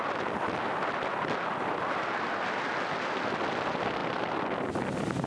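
Strong wind rushing over the microphone, mixed with waves washing onto a sandy shore; a steady, loud noise with no let-up.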